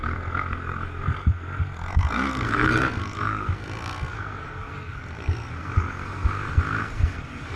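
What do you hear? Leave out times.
Off-road engine being revved hard and backed off in repeated surges, heard with rushing wind on a helmet-mounted camera, and scattered low thumps as the machine hits bumps.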